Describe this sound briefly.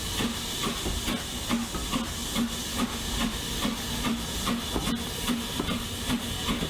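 A steam locomotive working a train, heard from an open carriage window behind it: a steady rhythm of exhaust chuffs over a constant hiss of steam.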